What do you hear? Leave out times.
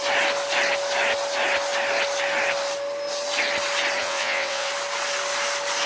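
Dyson DC33 vacuum running, its motor giving a steady whine under the rush of suction from a hand tool on the hose as it is swept over leather upholstery.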